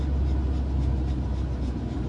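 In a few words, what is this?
van engine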